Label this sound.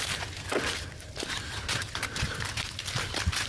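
footsteps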